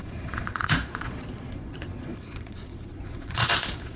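Hand tools working on an old transformer's metal end cover: a sharp click about a second in, then a short scraping rasp near the end as a screwdriver and pliers work the cover loose.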